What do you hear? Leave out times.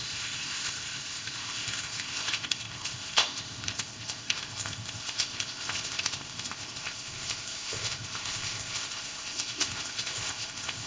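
Vegetable fritters frying in hot oil in a stainless steel frying pan.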